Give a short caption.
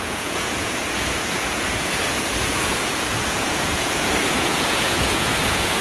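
Steady rushing of whitewater rapids around an inflatable raft, with a low rumble of wind on the microphone.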